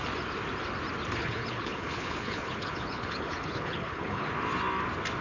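Snow Peak Land Lock tent's fabric rustling and its poles being handled while a corner is fitted to a pole, over a steady outdoor noise, with one sharp click near the end.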